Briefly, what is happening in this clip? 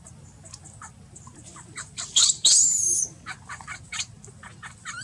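Newborn baby macaque crying.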